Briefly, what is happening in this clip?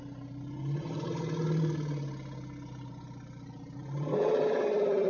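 Imitation Columbian mammoth call.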